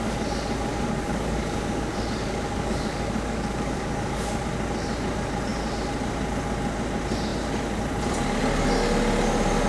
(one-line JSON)
{"title": "Pl. de la Minoterie, Molenbeek-Saint-Jean, Belgique - Rec du matin", "date": "2022-06-30 08:20:00", "description": "Between traffic noise and small birds. A soundscape. Record with : Zoom H8.", "latitude": "50.86", "longitude": "4.34", "altitude": "18", "timezone": "Europe/Brussels"}